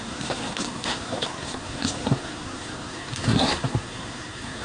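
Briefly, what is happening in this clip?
A kitten and an older cat play-fighting on a quilted bed.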